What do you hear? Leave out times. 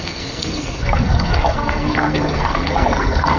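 Outdoor countryside ambience.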